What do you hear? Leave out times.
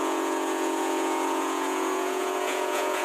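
A hand scraper working old gasket off the aluminium stator cover of a Yamaha R15 V3.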